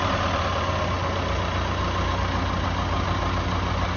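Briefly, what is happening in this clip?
Case 590 Super L Series II backhoe loader's four-cylinder diesel engine running steadily as the machine is driven and its loader bucket raised.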